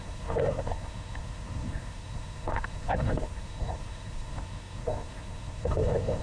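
Water sloshing and gurgling around a camera housing at the sea's surface as a spearfisher swims, heard as a muffled low rumble with scattered splashes.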